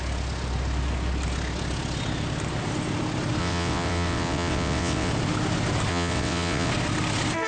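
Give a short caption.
CC201 diesel-electric locomotive hauling a passenger train as it approaches and passes.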